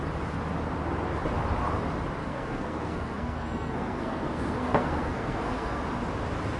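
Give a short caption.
Busy street ambience: a steady low traffic hum.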